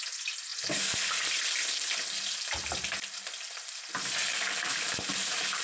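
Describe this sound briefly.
Sliced onions dropped into hot oil in a stainless steel wok.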